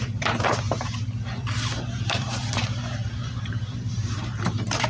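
Plastic DVD case and its paper insert being handled, giving a few sharp clicks and taps about half a second in, just after two seconds and near the end, over a steady low hum.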